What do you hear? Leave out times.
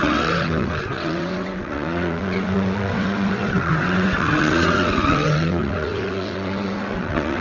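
A car doing donuts.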